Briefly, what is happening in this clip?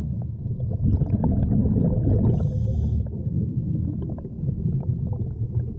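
Underwater ambience: a continuous low rumble of water moving around the submerged camera.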